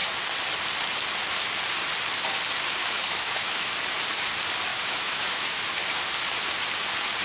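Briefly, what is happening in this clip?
Steady rain: an even, high hiss with faint scattered ticks of drops.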